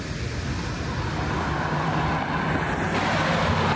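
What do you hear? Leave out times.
1976 Chevrolet Corvette L82's 350 cubic-inch V8 running as the car drives up and past, growing louder as it nears.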